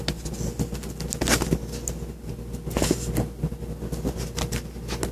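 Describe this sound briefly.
Handling noise of a handheld camera being moved around a parked motorcycle's engine: irregular light clicks and rustles.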